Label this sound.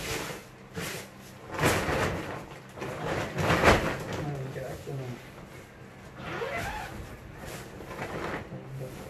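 broom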